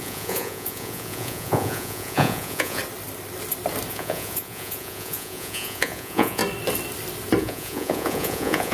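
Wooden spatula stirring and scraping a potato, sweet corn, onion and grated cheese filling in a non-stick kadai, with frequent clicks and knocks of the spatula on the pan over a steady sizzle of the oil.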